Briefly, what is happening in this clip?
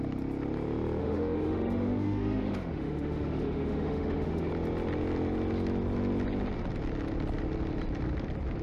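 Mondial RX3i Evo's 250 cc single-cylinder engine under way, pulling away through the gears.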